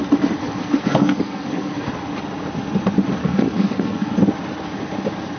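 Homemade apple scratter running, a steady mechanical hum with irregular knocks, while it is jammed with apples.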